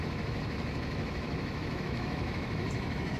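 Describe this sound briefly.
Vehicle engine idling with a steady low rumble.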